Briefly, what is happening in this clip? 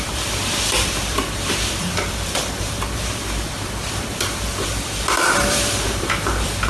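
Small screwdriver working the screw terminals of a PLC board.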